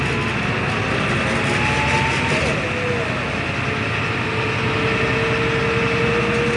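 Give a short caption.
Cabin sound of a 2001 MAN NL222 low-floor city bus under way: the rear-mounted diesel engine runs steadily, with a rising whine as the bus picks up speed.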